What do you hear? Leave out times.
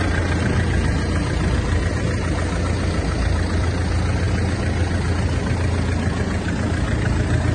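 Fishing launch's engine running steadily, a constant deep hum.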